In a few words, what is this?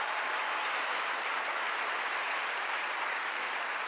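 audience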